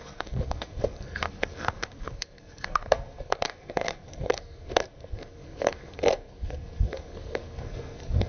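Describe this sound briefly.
Close-miked biting and chewing of Milky Bar white chocolate: a run of sharp snaps as pieces are bitten off, with chewing between the bites.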